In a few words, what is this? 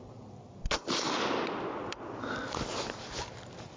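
rifle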